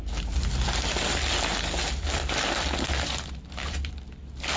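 Plastic courier mailer and bubble wrap crinkling and rustling in irregular crackles as hands open the parcel, easing off briefly about three and a half seconds in.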